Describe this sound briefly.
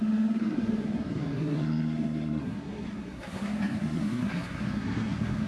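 Propane engine of a 1991 Mitsubishi 5,000 lb LP forklift running as the truck is driven about, its pitch rising and falling as the engine revs up and eases off several times. A few short knocks and clatters come through along the way.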